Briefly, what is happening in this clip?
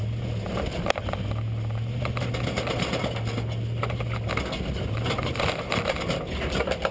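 Truck driving, its engine rising and falling in speed under heavy road and chassis noise, picked up close by a camera mounted under the vehicle beside the rear suspension.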